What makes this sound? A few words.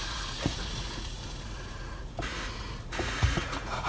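cereal crumbs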